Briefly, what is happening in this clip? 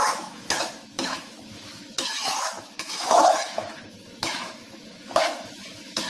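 Metal spatula stirring chopped vegetables in a metal kadhai (wok), scraping against the pan in a long run of irregular strokes.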